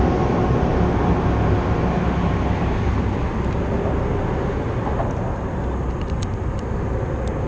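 Steady low rumble of road traffic on the bridge overhead, with a few faint ticks from about halfway in.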